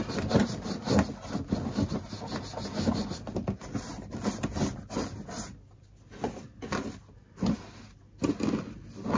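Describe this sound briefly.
Small bristle brush scrubbing WD-40 over a Traxxas Summit RC truck's plastic body shell and its small metal screws: irregular scratchy brush strokes in bursts, with short pauses.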